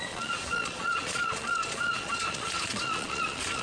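A bird calling in a fast, even series of short notes, about four a second, with scattered clicks.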